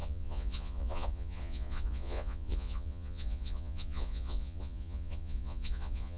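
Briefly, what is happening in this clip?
Close-miked eating sounds: a person chewing food, with scattered crunchy bites and small mouth clicks, over a steady low electrical hum.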